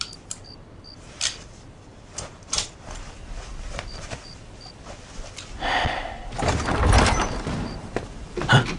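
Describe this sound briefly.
Scattered light knocks, clicks and bumps of a man rummaging through furniture and bedding while searching a room.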